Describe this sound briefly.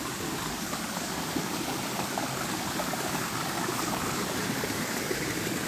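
Steady rush of a muddy creek running high after rain, pouring over and between boulders.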